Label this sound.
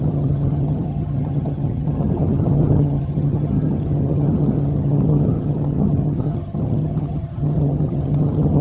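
wind noise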